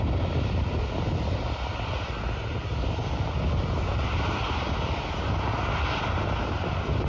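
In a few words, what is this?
jet engine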